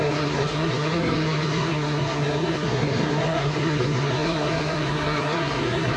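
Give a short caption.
Speedboat engine running steadily under way at speed, a constant droning note over a rushing hiss, heard from inside the boat's cabin.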